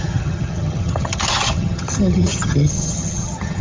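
Plastic wax-bean pouch crinkling as it is handled, in short rustles, with a brief voiced sound about halfway through.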